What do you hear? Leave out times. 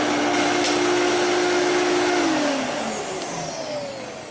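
Fantom Thunder upright vacuum cleaner running steadily on carpet.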